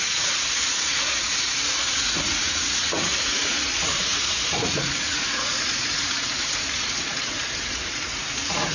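Potato halves sizzling as they fry in a stainless steel frying pan, stirred with a silicone spatula, with a few light knocks of the spatula against the pan.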